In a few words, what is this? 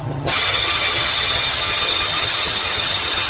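power ratchet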